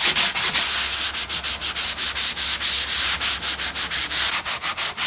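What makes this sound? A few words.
air blow gun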